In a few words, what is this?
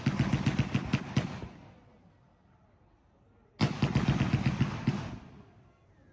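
fireworks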